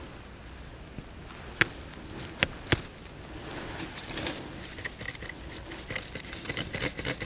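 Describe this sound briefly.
Pebbles and gravel clicking and scraping as a gloved hand and a small hand tool dig through wet, stony soil.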